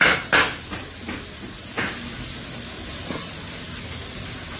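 Egg and vegetable mixture sizzling steadily in a wok over a gas flame. Two sharp knocks sound in the first half second, then the frying goes on alone with a few faint ticks.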